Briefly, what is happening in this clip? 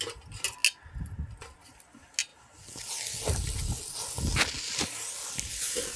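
Bratwurst searing on the hot grate of a small charcoal kettle grill.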